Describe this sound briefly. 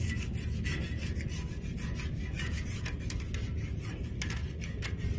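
Long wire bore brush scrubbing inside an oil galley of a Willys L134 engine block, metal bristles rasping against the passage walls in quick, irregular strokes as dirt is loosened from the front main bearing galley.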